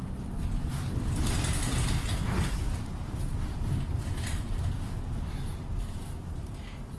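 Cabin noise inside a Mercedes-Benz Citaro G C2 articulated city bus under way: a steady low engine and road rumble, with several brief sharper noises through it.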